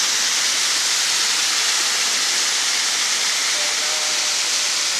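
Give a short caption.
Waterfall pouring over a rock ledge into a pool: a steady rushing hiss of falling water.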